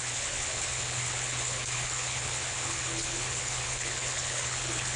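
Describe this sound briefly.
A stir-fry of tofu, corn and peppers sizzling steadily in a frying pan.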